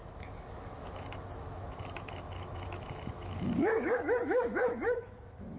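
Giant schnauzer barking in a quick run of about six barks, about four a second, then one more short bark near the end.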